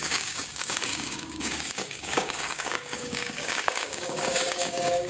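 Bubble-wrap packaging crinkling and rustling as it is handled and pulled open, with irregular small crackles.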